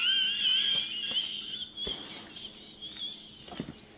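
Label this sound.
laughter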